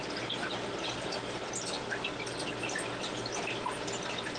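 Aquarium water trickling and splashing, with many small bubbles and drips popping, over a steady low hum.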